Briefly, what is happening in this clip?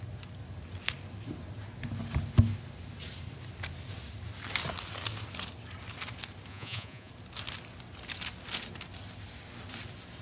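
Bible pages being leafed through and rustled, a scatter of short papery crackles.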